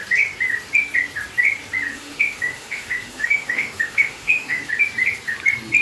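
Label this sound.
bird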